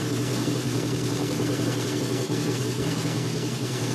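A steady mechanical hum, like an engine idling, with a constant hiss over it, unchanging throughout.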